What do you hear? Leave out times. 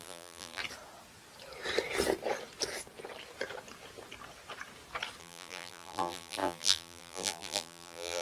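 Close-miked eating of rice cake dumpling soup: chewing with many small wet mouth clicks and smacks, and light clinks of a spoon on a glass bowl.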